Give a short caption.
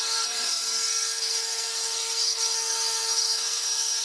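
X-Carve CNC router spindle running at speed with a steady high whine, its small bit cutting a pocket into a plywood board. The cut re-machines a single pocket to the correct depth.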